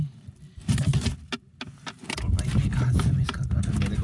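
Fish being handled and shifting in a plastic tub: a run of quick knocks, scrapes and rattles of fish and hands against the plastic.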